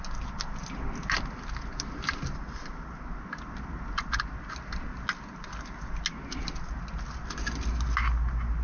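Plastic plugs and loose cables of a car radio wiring harness handled by hand, with sharp clicks and rattles every second or two and the crinkle of a plastic bag.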